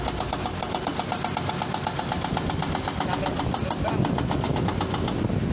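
Diesel engine of heavy construction equipment, an excavator, running with a rapid, even clatter of about ten knocks a second over a steady rumble of highway traffic. The clatter fades near the end.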